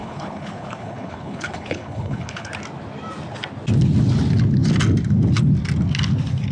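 Handling noise: small clicks and rustles as a DJI Mini 3 Pro drone is taken out and its folding arms are swung open, with a loud low rumble on the microphone from about three and a half seconds in.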